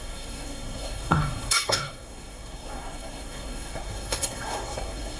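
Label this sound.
wok cooking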